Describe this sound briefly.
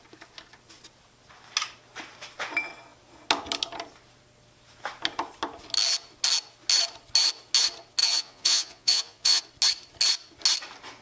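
Socket ratchet clicking as it backs out bolts inside a lathe headstock.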